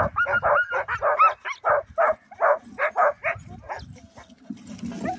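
A harnessed team of Alaskan huskies, sled dogs, barking and yipping in a quick run of about three short calls a second, some rising in pitch. The barking stops near the end, and a steady rushing noise sets in as the sled starts to move.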